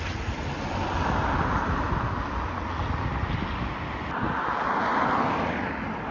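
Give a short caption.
Aircraft and road traffic noise at an airport perimeter.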